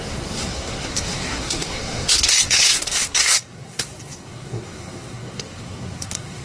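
A brief burst of sharp metallic clatter and rustling, then a few light separate clicks, as a lever-action .30-30 rifle is handled and readied to shoot.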